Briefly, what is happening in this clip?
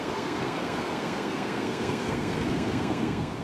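Surf breaking in repeated surges, with wind buffeting the microphone. The drone of a small fishing boat's outboard motor runs under the waves as the boat comes in through the breakers.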